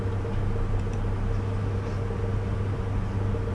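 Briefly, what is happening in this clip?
Steady low hum with hiss, unbroken.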